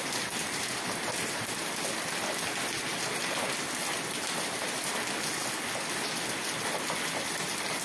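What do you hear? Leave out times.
Steady rain falling, an even wash of many small drops with no let-up or change.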